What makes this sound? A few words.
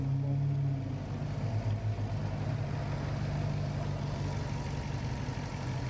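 car engine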